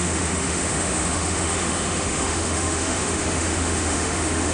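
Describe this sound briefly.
Diesel passenger train idling: a steady, unbroken low engine drone.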